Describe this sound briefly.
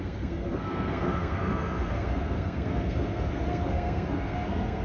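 Interior running noise of a Keikyu 1500-series train with Toyo GTO-VVVF traction equipment.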